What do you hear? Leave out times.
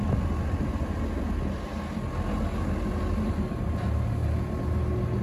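2004 JCB 3CX backhoe loader's four-cylinder diesel engine running steadily while the machine moves about and lifts its front loader bucket.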